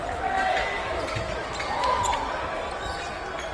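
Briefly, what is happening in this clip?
Dodgeball play in a reverberant sports hall: players shouting and calling to each other, with balls thudding on the wooden court.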